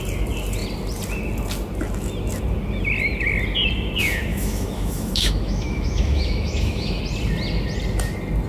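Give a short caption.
Silicone spatula stirring and scraping a thick cream cheese mixture around a glass bowl: soft scraping.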